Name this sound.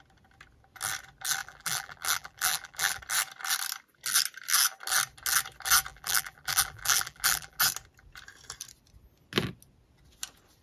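ratchet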